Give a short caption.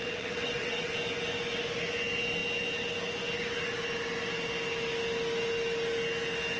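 Pet grooming blow dryer running steadily as it blows a cat's wet coat dry: a constant rush of air with a steady hum and a high whine over it.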